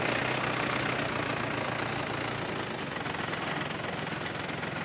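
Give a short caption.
Motor-driven sprayer pump running steadily, with the hiss of paint spraying from a hand lance.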